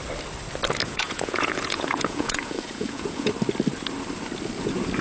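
Water splashing, with a quick run of sharp clicks and splashes, as the camera goes down through the surface. Then muffled underwater noise with a steady bubbling that swells toward the end.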